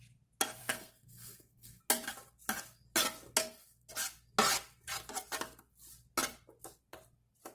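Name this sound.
frying pan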